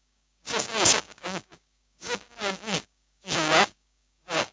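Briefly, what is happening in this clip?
A man speaking in short, choppy phrases, each cut off to dead silence before the next.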